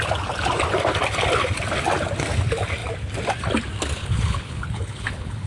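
Many small fish thrashing at the surface inside a gathered seine net: an irregular run of quick little splashes over trickling water.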